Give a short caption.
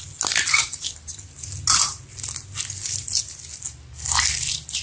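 Foam slime full of tiny foam beads being pressed, kneaded and stretched by hand, giving irregular crunchy crackles and squishes in bursts with short lulls between.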